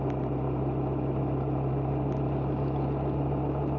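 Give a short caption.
Vehicle engine running at a steady cruising speed, with road and wind noise.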